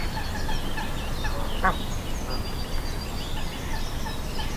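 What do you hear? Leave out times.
Waterfowl calling on a lake, with small birds singing high, quickly repeated notes and trills throughout.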